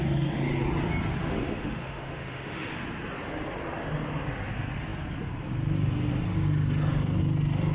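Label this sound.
motorcycle engine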